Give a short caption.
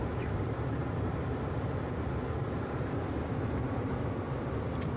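Steady engine and tyre noise heard from inside a truck's cab as it drives slowly along a snow-covered road, with a few faint clicks.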